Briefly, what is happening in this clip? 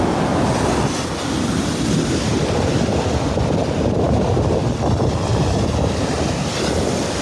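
Small Gulf of Mexico waves breaking and washing up a sandy beach, with wind on the microphone.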